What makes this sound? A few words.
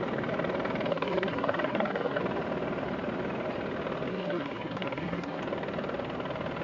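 mechanical drone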